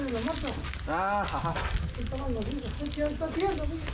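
Indistinct voices of people talking in the background, with a louder, higher-pitched call about a second in and a steady low rumble underneath.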